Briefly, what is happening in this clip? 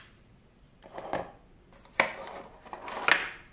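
A small cardboard box and its plastic insert being opened and unpacked by hand.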